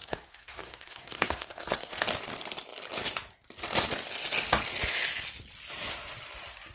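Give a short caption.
Clear plastic shrink-wrap being torn and peeled off a Blu-ray case, crinkling and crackling all the way through.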